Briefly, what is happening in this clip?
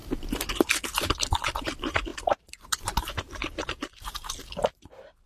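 Close-miked chewing of crispy fried chicken: dense, crackly crunches bite after bite.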